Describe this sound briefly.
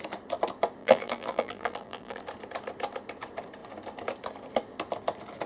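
Typing on a Tesoro Lobera keyboard with plunger-type membrane switches: a quick, continuous run of key presses, each a short click, quite quiet for a gaming keyboard.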